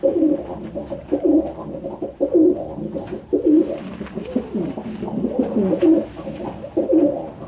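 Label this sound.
pigeon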